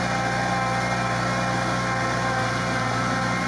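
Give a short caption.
Modified UAZ off-roader's engine running steadily under load as it crawls through deep swamp mud.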